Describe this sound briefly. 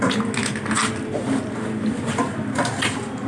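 A person eating fried chicken: quiet chewing and wet mouth sounds.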